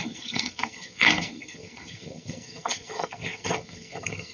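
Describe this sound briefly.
Tabby cat chewing and crunching pieces of biscuit close up: an irregular run of small crunching clicks.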